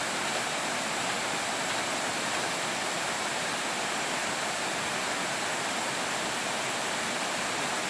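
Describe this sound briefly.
Waterfall sheeting down a broad sloping rock slab into a pool: a steady rush of falling water.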